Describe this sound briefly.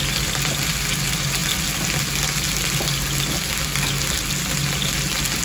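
Food frying in a hot pan, sizzling steadily.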